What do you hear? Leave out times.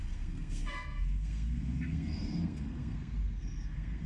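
Steady engine and road rumble heard from inside a moving microbus, with car horns tooting in the traffic outside.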